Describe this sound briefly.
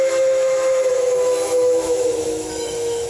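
Steam locomotive No. 40's chime whistle blowing long blasts for a road crossing, several notes sounding together.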